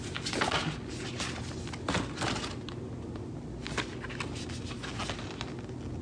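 Paper instruction booklet being handled and its pages turned: a few short rustles, the loudest about half a second in.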